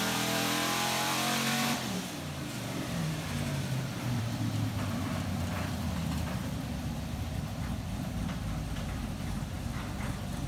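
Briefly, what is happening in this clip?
6.0-litre LQ9 V8 with a VCM camshaft, running hard on an engine dyno.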